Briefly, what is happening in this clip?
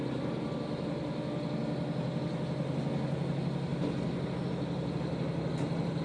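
KiHa 40 diesel railcar heard from inside the passenger cabin: its diesel engine runs under power and grows louder.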